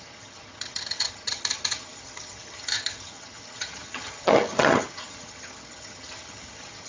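A hot glue gun set down on a wooden tabletop with two knocks about halfway through, after a run of light clicks and rustles as the lampshade fabric and glue gun are handled.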